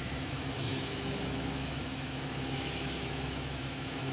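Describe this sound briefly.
Steady mechanical hum of running machinery.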